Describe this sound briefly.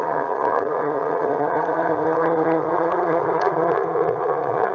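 Underwater noise picked up by a submerged camera.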